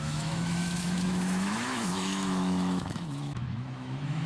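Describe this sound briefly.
Rally cars at full throttle on a gravel stage, each engine climbing in pitch and dropping back at every gear change as it passes.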